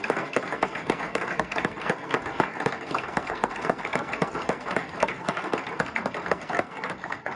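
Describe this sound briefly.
Audience applauding.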